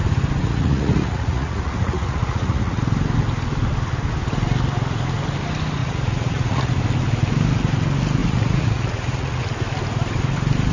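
Small motorcycle engine running steadily at low revs close by, over the rushing of a shallow rocky stream.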